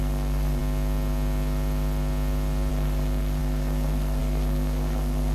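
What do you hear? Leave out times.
Steady low electrical hum with a stack of even overtones, unchanging throughout, with a couple of faint brief ticks.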